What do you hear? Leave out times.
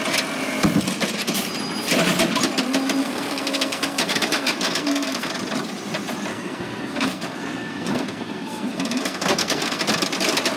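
Automated side-loader garbage truck's hydraulic arm dumping a plastic wheeled trash cart over the hopper and lowering it back to the ground. Many clunks and rattles of the cart against the metal arm sound over the steady running of the truck.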